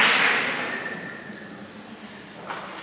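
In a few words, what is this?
applause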